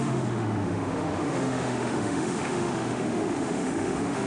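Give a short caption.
A pack of pro stock dirt-track race cars' V8 engines running together around the oval, the engine pitch falling and rising as cars pass and change speed.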